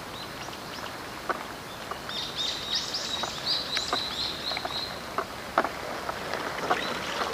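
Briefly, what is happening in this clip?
Water splashing and lapping around a small boat's hull as it moves.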